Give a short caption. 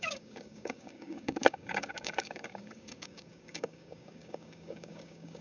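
Irregular clicks, taps and light rattles of hands handling clear plastic water-cooling tubing and a plastic reservoir cup.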